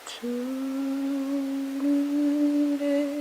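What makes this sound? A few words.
humming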